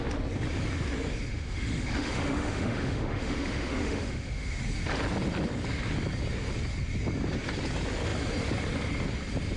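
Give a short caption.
A mountain bike descending a rocky dirt trail at speed: wind rushing on the microphone, mixed with tyre roll and the bike's rattle, loud and steady throughout, with a few sharper clatters.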